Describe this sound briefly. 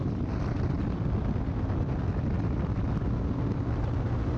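Motorcycle engine idling.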